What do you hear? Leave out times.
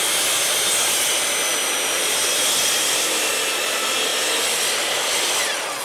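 Bosch GCM12SD 12-inch sliding miter saw running and cutting through wood while a shop vacuum draws the dust through its collection chute. The sound is steady and changes abruptly a few times along the way.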